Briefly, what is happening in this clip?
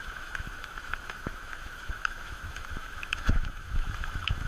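Floodwater sloshing and lapping in a rainstorm, with a steady hiss and many sharp, irregular ticks of raindrops hitting the camera housing.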